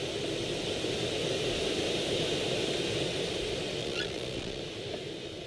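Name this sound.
wind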